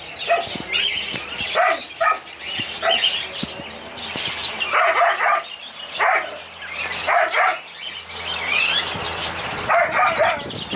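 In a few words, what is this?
dog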